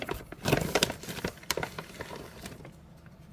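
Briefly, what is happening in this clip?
Thin plastic bag crinkling and rustling as a revolver is pulled out of it.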